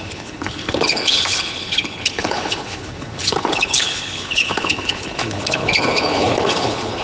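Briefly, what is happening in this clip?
Tennis ball struck by rackets and bouncing on a hard court, with short shoe squeaks, in rallies.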